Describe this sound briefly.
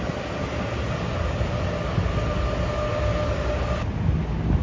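City street traffic noise.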